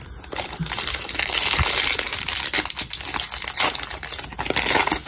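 Foil wrapper of a Revolution basketball card pack crinkling as it is torn open by hand: a dense crackle that builds about a second in and carries on for several seconds.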